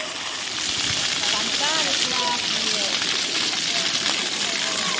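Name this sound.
fountain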